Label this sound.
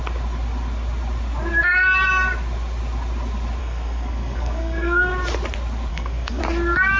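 cat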